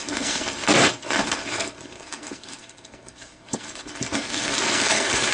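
Clear plastic packaging bag crinkling and rustling as it is pulled open and a padded seat cover is slid out of it. There is a sharp crinkle about half a second in, a quieter stretch, then steady rustling near the end.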